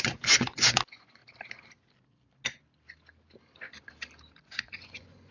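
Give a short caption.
Metal parts and hand tools being worked during the disassembly of an old pneumatic circular saw: scattered clicks and a few dull clunks.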